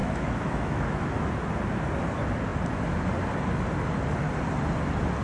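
Steady city traffic noise: an even rumble and hiss with no distinct events.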